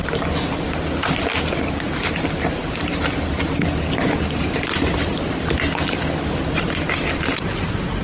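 Hands rubbing raw chicken pieces in soy-sauce marinade in a thin plastic tray: irregular wet squelches and clicks and crackles of the plastic. They are thickest from about half a second to seven and a half seconds in and thin out near the end.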